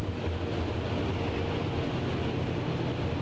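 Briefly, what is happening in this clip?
Steady interior drone of a Scania K420 double-decker coach cruising, its diesel engine hum mixed with tyre and road noise, heard from inside the cabin.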